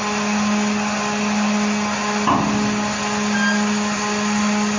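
A ship's engine machinery running with a steady low hum that swells and eases about once a second, with a single clank about halfway through.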